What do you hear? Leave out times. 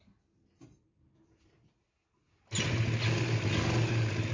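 Sewing machine stitching a seam.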